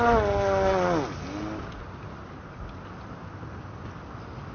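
Homemade RC fan boat's motor and air propeller whining at a steady high pitch, then sliding sharply down in pitch and fading out about a second in. After that only a faint steady hiss remains.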